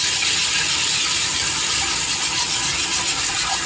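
Kitchen tap running in a steady stream of water.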